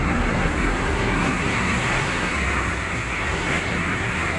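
Steady road traffic noise, an even low hum of passing vehicles.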